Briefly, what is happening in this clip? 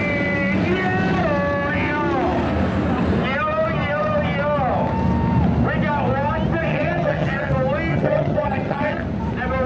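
A field of hobby stock race cars running laps on a dirt oval, several engines overlapping, their pitches rising and falling as the drivers get on and off the throttle through the turns.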